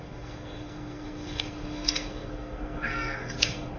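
A cat gives one short meow about three seconds in. Around it come two sharp snips of pet nail clippers, about a second and a half apart.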